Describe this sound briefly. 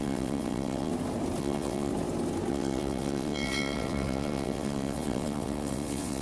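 Concrete vibrating table running with a steady mechanical hum, shaking steel door-frame moulds full of fresh concrete to settle it and drive out air.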